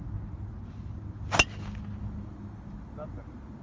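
Golf driver striking the ball off the tee: one sharp hit about one and a half seconds in.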